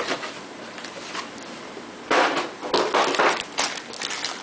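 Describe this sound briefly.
Foil-wrapped trading-card packs crinkling and clicking against each other as they are taken out of their cardboard box and stacked. The crackles come irregularly.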